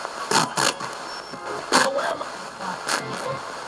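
S7 spirit box sweeping FM radio frequencies, played through a portal speaker box: a steady static hiss broken by a handful of short, chopped snatches of radio sound.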